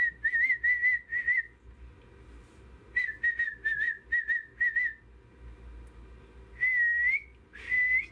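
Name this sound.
whistling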